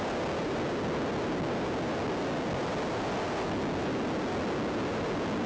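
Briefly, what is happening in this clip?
Helicopter in flight, heard from the cabin: a loud, steady rush of rotor and engine noise with wind on the microphone.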